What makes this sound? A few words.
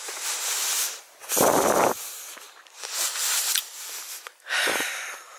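breathing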